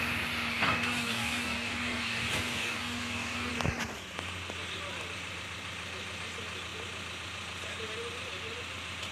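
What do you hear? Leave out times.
JCB backhoe loader's diesel engine running at raised revs while the bucket works.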